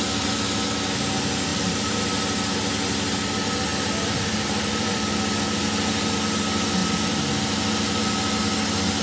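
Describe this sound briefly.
CNC milling machine cutting aluminium with a small ball end mill under coolant mist: a steady spindle whine over the hiss of the mister.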